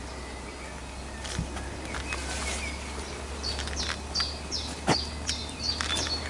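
Small birds chirping faintly in short, repeated high notes, more often in the second half, over a low steady hum, with a few soft clicks.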